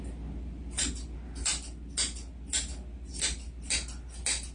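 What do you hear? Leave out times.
Grooming scissors snipping dog hair on the muzzle: a faint cut or two.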